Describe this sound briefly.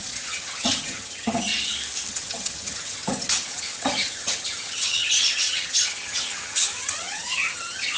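Sliced onions sizzling in hot oil in a non-stick frying pan, with a wooden spatula stirring them and knocking against the pan again and again.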